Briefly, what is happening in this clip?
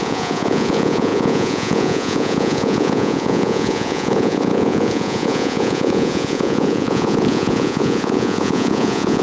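Consumer fireworks going off close by: a dense, continuous run of crackles and pops over a steady low rushing noise.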